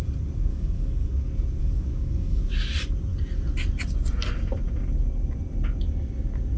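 Handling noise: a steady low rumble with a short rustle about two and a half seconds in and a few light clicks after it, as plastic action figures are stood up on a table and the camera is repositioned.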